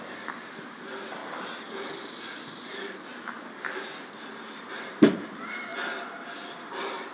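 A small bird calling over and over, each call a quick run of high descending chirps, about four times. A single dull thump about four and a half seconds in is the loudest sound.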